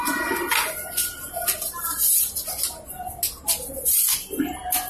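Light clicks and rattles of a lightweight aluminium tripod's telescoping legs being pulled out and their leg-lock clips snapped shut, a handful of short clicks spread across a few seconds.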